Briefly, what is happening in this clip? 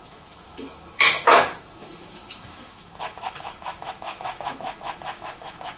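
Pastel pencil scratching on pastel paper in quick, regular short strokes.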